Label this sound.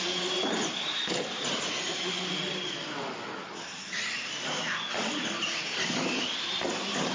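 R/C car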